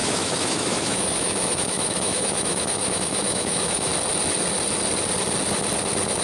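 Steady helicopter engine and rotor noise heard from aboard the aircraft: an even rushing with a thin high whine running through it.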